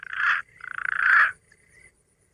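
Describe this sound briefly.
Mouth-imitated calls of the punai (green pigeon), used as a lure.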